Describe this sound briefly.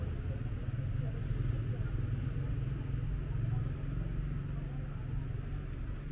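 Street traffic.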